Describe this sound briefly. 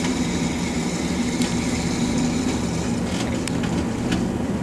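Steady low mechanical hum, like a running appliance or fan, with a few faint ticks.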